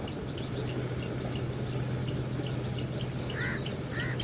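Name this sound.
birds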